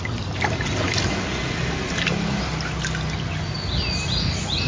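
Water sloshing and splashing in a plastic bucket as a small plastic toy plane is swished through it by hand and lifted out dripping.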